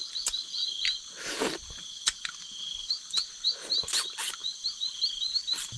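Forest insect chorus: a steady high-pitched trill with a rapid chirping on top, about five chirps a second, that breaks off a few times. A few sharp clicks and a brief rustle cut in.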